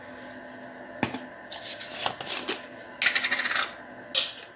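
Off-camera handling of a small spice container on the counter: light clicks and taps, a short rattle about three seconds in, and a sharp click near the end.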